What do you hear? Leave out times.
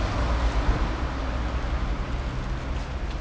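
Street traffic noise with cars passing, under a heavy low rumble.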